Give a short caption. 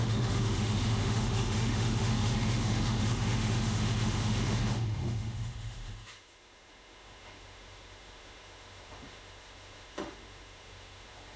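C6 Corvette's V8 running with the turbo not yet mounted, so the exhaust leaves straight through the new manifolds and open turbo inlet. It is run loud to blow debris out of the fresh pipework before the turbo goes on. It idles steadily with two brief revs.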